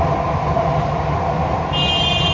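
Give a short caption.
Steady low rumble of a Jakarta MRT train running away along the elevated line, fading into the city's background hum.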